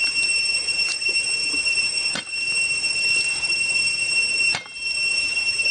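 Heavy cleaver knocking down on garlic cloves on a wooden chopping board to smash them: three sharp knocks, the last and loudest near four and a half seconds in. Behind them runs a steady high-pitched drone.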